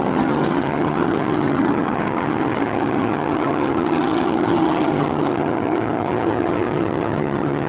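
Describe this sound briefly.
A field of racing pickup trucks running around a paved oval, their engines blending into one loud, steady drone.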